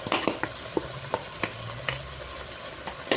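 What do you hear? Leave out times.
Irregular sharp clicks and light taps from a wok full of lala clams and a cooking utensil, about ten in all and unevenly spaced, over a faint sizzle.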